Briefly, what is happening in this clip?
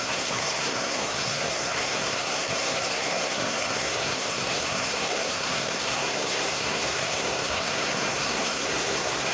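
Drill press running steadily with a cutting bit side-milling a slot along a cardboard rocket body tube: a constant motor hum under the hiss of the bit cutting through the cardboard.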